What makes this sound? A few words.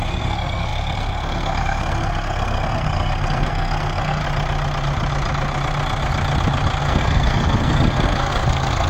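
tractor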